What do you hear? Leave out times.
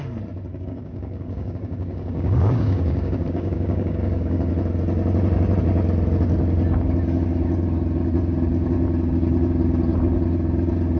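Drag-racing motorcycles on the starting line: two quick revs.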